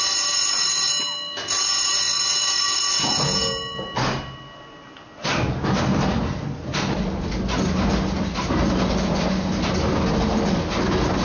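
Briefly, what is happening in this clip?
Colliery cable-haulage winch running.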